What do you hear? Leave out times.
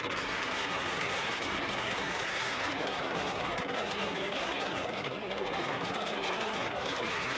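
Loud, steady rush of wind on the microphone from riding a zipline at speed, mixed with the rolling hum of the trolley on the cable.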